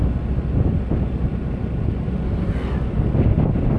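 Wind buffeting the microphone on a moving motorbike, over a steady low rumble of the bike and surrounding traffic.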